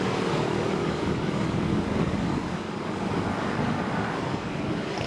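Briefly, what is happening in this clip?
Turbofan jet engines of airliners running at low power as they taxi: a steady rushing noise.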